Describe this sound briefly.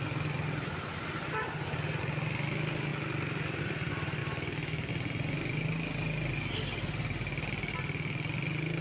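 Motorcycle engine running steadily at low speed through stopped traffic, with a constant low hum and the general noise of vehicles around it.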